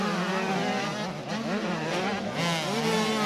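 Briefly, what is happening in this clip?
Small two-stroke youth motocross bikes racing, their engines revving up and down in pitch as the riders work the throttle and shift through the corners and over jumps, with several bikes heard together at times.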